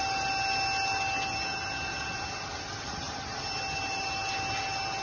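Fire burning among debris with a steady, loud rushing noise and a constant high tone over it, breaking off abruptly near the end.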